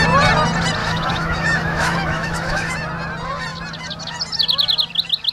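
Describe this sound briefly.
Four quick waterfowl calls.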